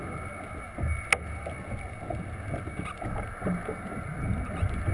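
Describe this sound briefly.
Water rushing and splashing against a 29er sailing dinghy's hull under way, in irregular surges, with spray and wind buffeting the camera's microphone.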